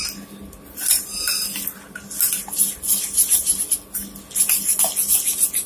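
Metal spoon stirring thick, gritty semolina batter in a ceramic bowl: repeated scraping strokes against the bowl, with two sharper clinks of the spoon on the bowl's side and quicker strokes near the end.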